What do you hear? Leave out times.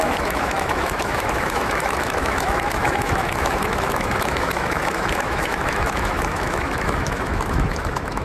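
A crowd applauding steadily.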